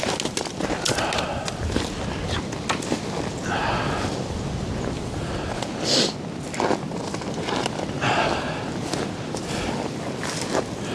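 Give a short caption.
Footsteps of a person walking through snow in period leather shoes, quiet and irregular.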